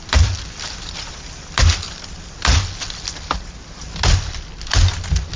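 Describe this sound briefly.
Bamboo stems being chopped through at the base with a blade: about ten sharp chops at irregular intervals.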